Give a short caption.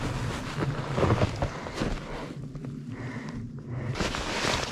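Footsteps crunching in snow while walking, with wind noise on the microphone.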